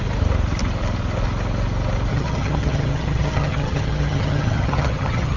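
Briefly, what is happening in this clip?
Engine of a slow-moving vehicle running steadily, a low hum under a steady rush of road and wind noise.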